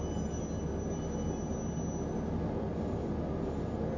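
KiHa 37 diesel railcar pulling away from a station, heard from inside the car: the diesel engine running steadily under power with the car's running noise. A thin high tone fades out about halfway through, and a few short hisses come near the end.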